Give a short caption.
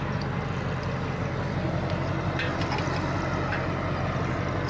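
A tow truck's engine idling steadily.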